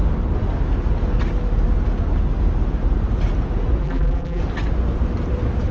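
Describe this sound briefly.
Steady low rumble of idling bus engines, with a faint steady hum over it and a few faint ticks.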